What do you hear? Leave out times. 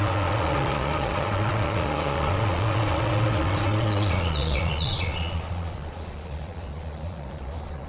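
Insects in the woods keep up a steady high-pitched drone.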